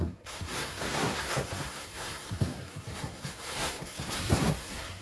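Thin plastic bag rustling and crinkling in irregular bursts as it is untied and pulled open by hand. There is a thump right at the start.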